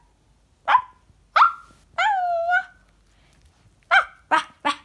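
A Yorkshire terrier vocalizing in high-pitched yips: two short yips, then a longer whining call, then four quick sharp barks near the end.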